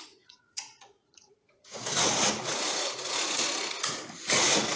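Punch card knitting machine carriage pushed across the needle bed twice, a noisy mechanical run each time, knitting a row with each pass: the first run starts about two seconds in, the second follows straight after. A few faint clicks come before the first pass.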